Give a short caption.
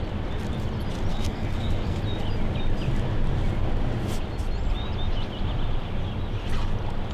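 Steady rushing outdoor background noise by a river, with a few short bird chirps.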